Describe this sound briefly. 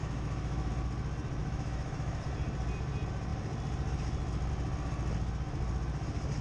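Ursus tractor's diesel engine heard from inside the cab.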